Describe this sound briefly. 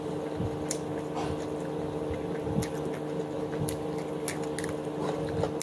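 Close-up sounds of a person eating chicken with her hands, biting and chewing, heard as many small scattered clicks over a steady low hum.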